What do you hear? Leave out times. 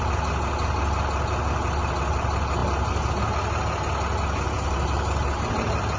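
A 2008 International 7400 grapple truck's diesel engine running steadily, with a strong, constant low hum.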